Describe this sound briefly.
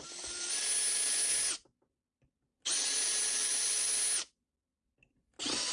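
A small brush scrubbing and scratching over the saw's metal guard and gear housing, with scattered clicks and taps.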